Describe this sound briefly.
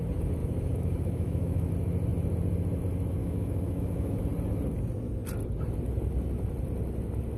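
Dump truck's diesel engine and drivetrain running steadily under way, heard inside the cab.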